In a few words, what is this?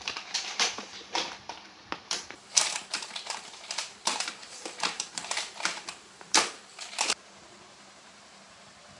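plastic toys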